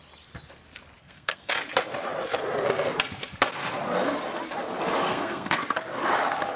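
Skateboard wheels rolling on a concrete skatepark ramp, the rolling swelling and fading as the skater rides the transition. There are several sharp clacks in the first two seconds and one loud clack a little past three and a half seconds. The sound cuts off abruptly at the end.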